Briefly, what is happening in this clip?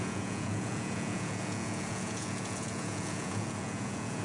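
Holmatro hydraulic rescue-tool power unit running steadily, powering the extrication tools, with a dense background of engine and traffic noise.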